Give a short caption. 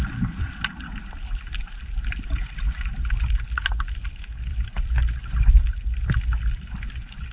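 Water surging and sloshing in choppy shallows, heard underwater through a camera housing as a muffled, uneven low rumble, with scattered faint clicks.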